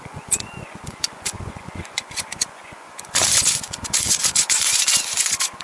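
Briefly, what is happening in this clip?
Thin dry sticks of a hand-built stick bird trap (arapuca) clicking, crackling and scraping against one another and the dirt as hands fit and press them into place.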